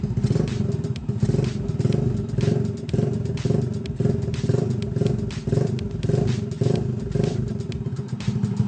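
Honda Wave 100's small single-cylinder four-stroke engine, fitted with a TMX155 carburetor, running steadily with a slight rise and fall about twice a second, on its first start-up test after the trail-bike conversion.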